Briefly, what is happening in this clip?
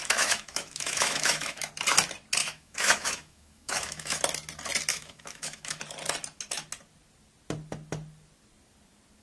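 Small plastic dolls and their plastic dresses clattering and clicking against each other and the wooden box as hands rummage through them.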